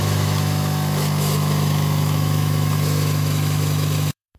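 Coffee machine running as it dispenses coffee into a mug: a steady hum that cuts off abruptly near the end.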